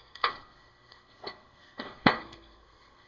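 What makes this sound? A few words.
wheel hub bearing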